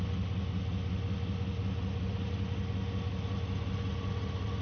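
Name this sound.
car engine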